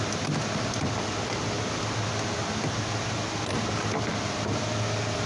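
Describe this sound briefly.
Scattered light clicks and taps as a drive belt is worked by hand around the alternator and pulleys, over a steady background hum.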